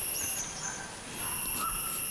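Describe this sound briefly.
Outdoor nature ambience: a steady, high-pitched insect drone.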